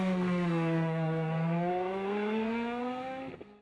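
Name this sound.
race car engine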